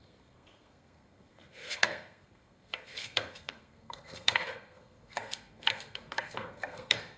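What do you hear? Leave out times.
Small kitchen knife cutting cherry tomatoes and asparagus on a wooden cutting board.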